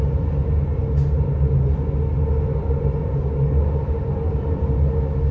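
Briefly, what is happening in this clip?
Dubai Metro train running at speed along elevated track, heard from inside the carriage: a steady rumble with a constant hum over it.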